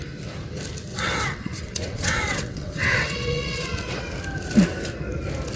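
Crows cawing faintly, three or four calls about a second apart, with a short knock near the end.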